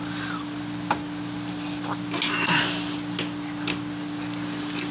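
Scattered light clicks and metallic clinks as a saw chain is handled and set into the vise of an electric chain sharpener, over a steady low hum.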